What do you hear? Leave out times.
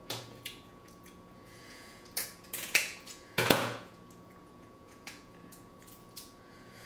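Crab shells cracking and snapping as crab legs are broken open by hand, in scattered sharp cracks with longer quiet gaps between them.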